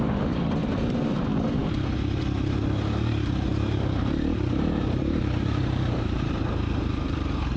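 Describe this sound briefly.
Dirt bike engine being ridden hard, its pitch rising and falling with throttle and gear changes.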